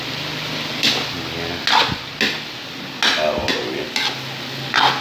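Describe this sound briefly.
A metal spoon stirring vegetables in a metal wok, giving sharp scrapes and clanks against the pan at uneven intervals, about a dozen in all.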